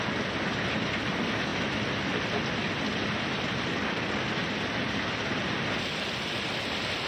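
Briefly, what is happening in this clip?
Steady, loud rushing rattle of river pebbles streaming down through a barge's unloading hopper as the cargo is discharged.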